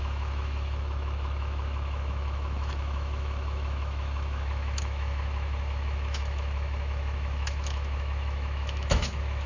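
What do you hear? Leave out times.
Truck engine idling steadily with a constant low rumble.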